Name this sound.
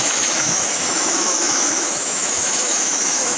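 insects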